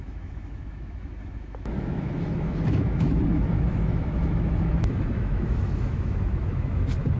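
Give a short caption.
Cab noise of a GAZelle Next van driving on a snowy road: a steady low engine and tyre rumble with a couple of heavy thumps.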